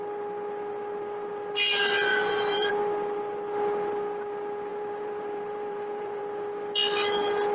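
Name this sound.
table saw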